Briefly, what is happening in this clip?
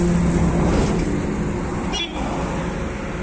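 Highway traffic heard from a moving car.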